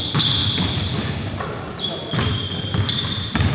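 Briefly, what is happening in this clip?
Basketball game on a gym floor: sneakers squeaking in short high squeals on the hardwood, with the ball bouncing and thudding a few times in a reverberant hall.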